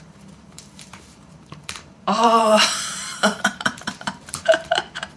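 Shiba Inu chewing and gnawing at the face of a knitted striped toy, heard as a run of small sharp clicks in the second half. A short voice sounds about two seconds in.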